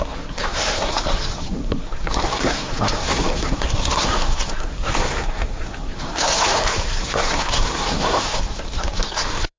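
A hooked black drum thrashing and splashing at the surface right beside a kayak as it is led to a landing net, over a heavy rumble of wind on the microphone. The sound cuts off suddenly near the end.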